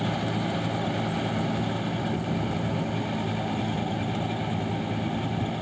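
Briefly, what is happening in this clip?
Mahindra Yuvo tractor's 45 hp diesel engine running steadily under load as it drives a rotary tiller through wet paddy mud.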